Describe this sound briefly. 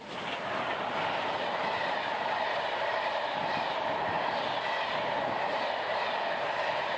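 A fast train approaching and passing close by.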